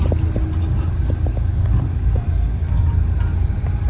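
A steady low rumble, with a few faint short tones and light ticks above it.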